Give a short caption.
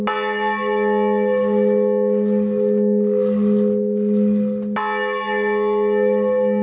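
Church bell swinging in full peal, heard close up from inside the belfry.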